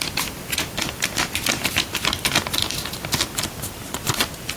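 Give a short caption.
Self-made tissue foil being folded along its diagonal by hand: irregular crinkling and crackling, with many small sharp clicks, as the sheet is handled and the crease pressed.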